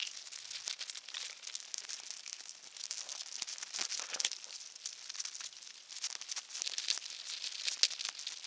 Lithuania, ants in sands
small sandy anthill and little workers in it (recorded with contact microphones)
5 August 2011, ~19:00